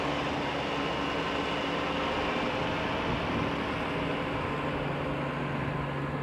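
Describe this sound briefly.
Tractor carrying a front tank and rear-mounted boom sprayer.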